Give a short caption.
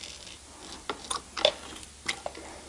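Dispenser pumps on TotalBoat epoxy resin and hardener bottles being pressed, a series of irregular plastic clicks and knocks as metered squirts go into a mixing cup. A steady low hum runs underneath.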